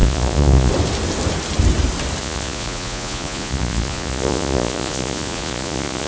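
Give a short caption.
Steady rain with rolling thunder. Several rumbles come through the rain.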